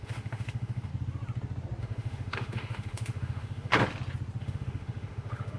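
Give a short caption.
Solar-powered fan running, a steady low hum that pulses rapidly.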